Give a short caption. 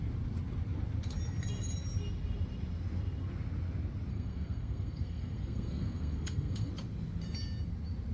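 Tyre-fitting work on a motorcycle wheel: a steady low machine rumble.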